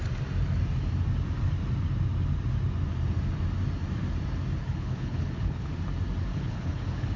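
Car being driven at low speed, heard from inside the cabin: a steady low rumble of engine and road noise.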